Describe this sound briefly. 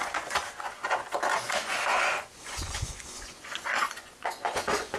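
Handling noise on a wooden workbench.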